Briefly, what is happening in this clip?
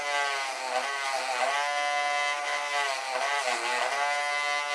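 Electric bench grinder running while the edge of a name plate is ground against its wheel.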